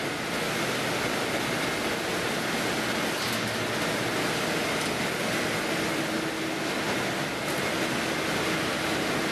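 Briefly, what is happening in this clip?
Steady rushing machinery noise of a food-processing line, with the N&N Mixer Cooker 1600S's paddle agitator turning through minced meat.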